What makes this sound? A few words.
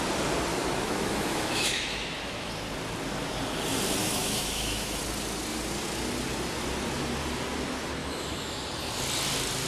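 go-kart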